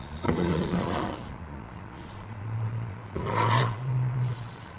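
A metal spoon scraping against a frying pan in two main rasping strokes, about half a second in and again past the middle, pushing runny beaten egg in from the sides of the pan.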